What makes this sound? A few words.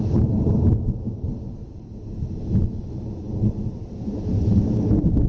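thunder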